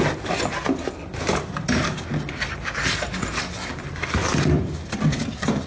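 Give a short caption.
Unboxing by hand: cardboard box flaps rustling and scraping, foam packing inserts rubbing, and the charger and its cable handled and set down on a table.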